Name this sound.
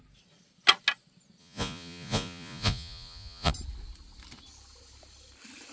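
knocking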